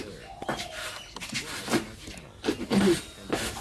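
A few light knocks and clatters of things being handled in a small room, with brief faint voices in between.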